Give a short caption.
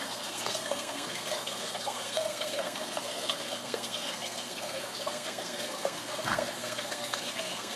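Saltwater aquarium's water circulation: a steady trickle and splash of moving water, with fine dripping and bubbling ticks throughout.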